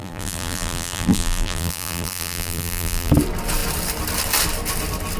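Clear plastic bag crinkling and rustling in irregular bursts as hands open it and pull out what is inside, with a couple of soft thumps.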